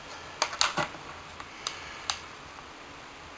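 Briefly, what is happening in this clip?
Scattered light clicks and taps from hands handling a hot glue gun and pressing foam scenery pieces into place, over a steady hiss.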